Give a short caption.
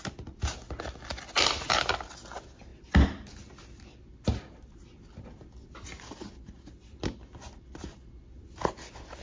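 1991-92 Fleer basketball cards being handled and sorted by hand: cards sliding and flicking against each other.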